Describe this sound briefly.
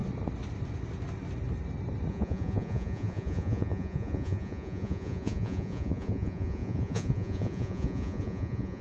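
A fishing boat's engine running steadily under way, heard inside the wheelhouse as an even, low drone with a few sharp clicks scattered through it.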